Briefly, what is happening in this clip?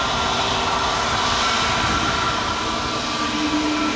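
Airbus A320neo's Pratt & Whitney PW1100G geared turbofan engines running at taxi power as the airliner taxis closer, a steady jet rush that grows steadily louder.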